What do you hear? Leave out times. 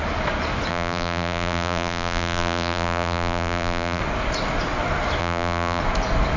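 Steady city street traffic and road noise, heard from a moving bicycle, with no single sound standing out.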